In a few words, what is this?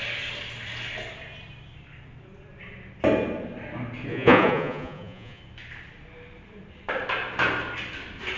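pouring liquid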